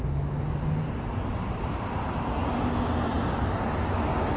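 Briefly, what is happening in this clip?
Road traffic: vehicle engines humming and passing, the sound swelling and fading as they go by.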